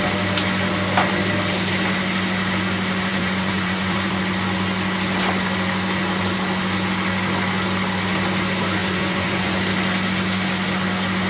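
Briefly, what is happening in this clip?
Hotpoint Liberator 1826 washing machine running with a steady low electrical hum, with a few faint ticks, between the rinse and the spin.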